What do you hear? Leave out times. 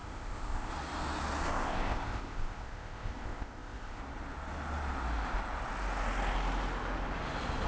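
Road traffic noise of cars driving close by on a town street, heard from a moving bicycle.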